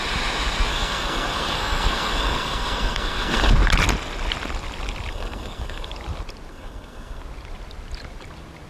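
Surf water rushing and splashing right at a camera at the water's surface, with a loud splash about three and a half seconds in, then settling to quieter lapping and hiss.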